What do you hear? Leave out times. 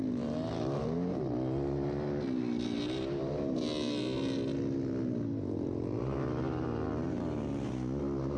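Motocross dirt bike engines revving hard, the pitch rising and falling again and again as the riders throttle up and shift through the gears.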